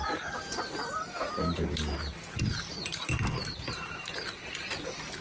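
Small birds chirping and chickens clucking faintly, with a few sharp clinks in the middle from a metal spoon against a ceramic mug.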